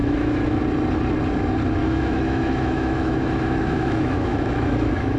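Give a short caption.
Yamaha TT-R230 dirt bike's single-cylinder four-stroke engine running steadily while riding, its pitch rising and falling a little with the throttle.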